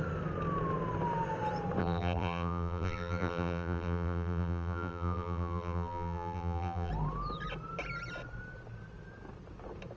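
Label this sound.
fire truck siren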